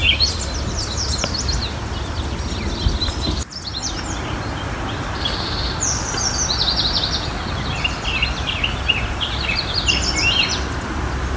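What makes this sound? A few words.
songbird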